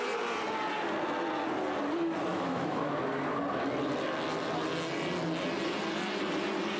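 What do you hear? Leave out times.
A field of sprint cars racing on a dirt oval, several engines running together. Their notes rise and fall as the cars come round, and the sound stays loud and steady throughout.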